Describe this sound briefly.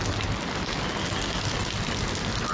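Water from a garden hose spraying onto leaves and plants. It makes a steady hiss with many small crackling drop hits.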